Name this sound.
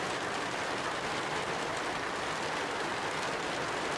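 rain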